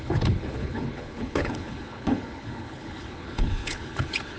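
Scattered knocks, thumps and rustling from someone shifting about and handling gear in a cramped truck-cap camper, with a low steady rumble underneath.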